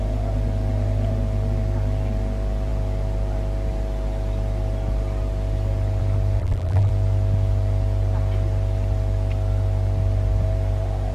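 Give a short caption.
Diesel locomotive engine running as it approaches.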